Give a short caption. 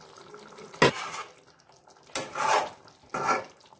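Curry simmering quietly in a kadai.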